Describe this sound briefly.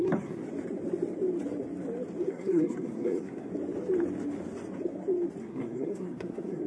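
Domestic pigeons cooing steadily, a run of short low coos rising and falling in pitch.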